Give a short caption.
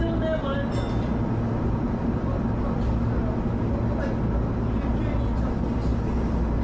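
Sotetsu commuter train heard from inside the car, giving a steady low hum as it creeps into a station at walking pace, slowing almost to a stop.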